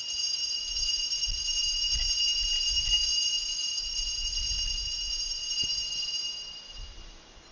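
Altar bell ringing steadily at the elevation of the chalice during the consecration, a high, shimmering ring that stops about six and a half seconds in, over a low rumble.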